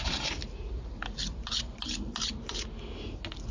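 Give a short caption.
Mora 711 knife cutting meat and gristle off a pig's head on a wooden cutting board: irregular crunches, scrapes and sharp clicks as the blade works along the bone.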